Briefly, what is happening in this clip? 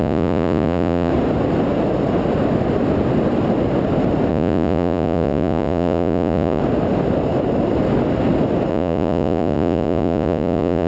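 Cessna 172R's four-cylinder Lycoming engine and propeller running steadily with rushing wind noise, through final approach and landing on the runway.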